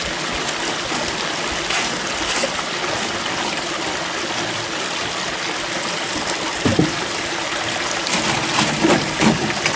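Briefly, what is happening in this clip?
Water running steadily down a stainless-steel sluice box over gravel, with a few brief sharp clicks and knocks of stones and metal as the sluice is handled.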